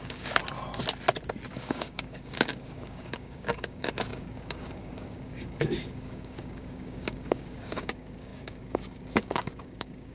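Thin clear plastic deli-meat tray and its peel-back film crinkling and crackling as they are handled, in a quick, irregular string of sharp clicks and crackles. A faint steady low hum runs underneath.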